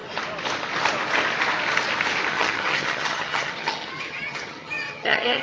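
Audience clapping for a few seconds, many hands at once, then dying away. A voice calls out loudly near the end.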